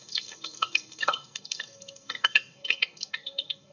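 Curry leaves spluttering in hot cooking oil: a frying hiss dies down at the start, then scattered sharp pops and crackles that thin out.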